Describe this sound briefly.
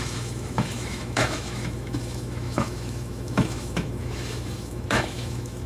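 Soft, wet stirring of japchae glass noodles, beef and vegetables in a plastic bowl, with scattered light clicks of tongs and a wooden spatula against the bowl over a steady low hum.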